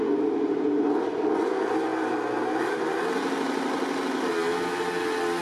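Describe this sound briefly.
Honda RC213V MotoGP bike's V4 engine held at high, steady revs for a practice start.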